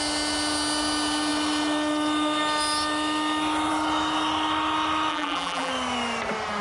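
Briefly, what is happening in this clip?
A high, steady whine from a router spinning at full speed, milling small pockets on the router table.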